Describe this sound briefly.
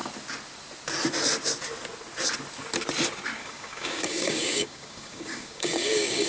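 Irregular rustling handling noise in short bursts, with a few light clicks and knocks.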